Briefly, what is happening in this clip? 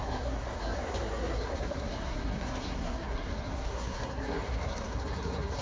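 Steady rushing of shallow stream water over stones, with a low wind rumble on the microphone.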